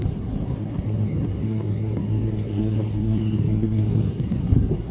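Steady low mechanical hum, like running machinery or an idling motor, with a faint higher tone coming and going.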